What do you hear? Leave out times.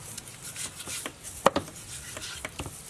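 Knife working meat off a raw cow leg on a chopping board, with irregular knocks of the blade against the board.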